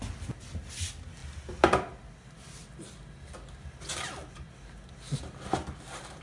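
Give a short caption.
Miniature schnauzer in socks tussling with an empty cardboard ice-cream bar box on a wooden floor: scattered knocks, scrapes and rustles of the cardboard being pawed, bitten and pushed about.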